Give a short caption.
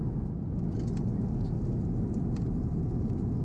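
Steady cabin roar of an Airbus A350-900 in cruise, the airflow and engine noise heard from an economy seat.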